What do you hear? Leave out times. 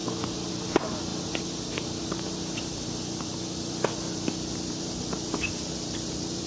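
Tennis rally on a hard court.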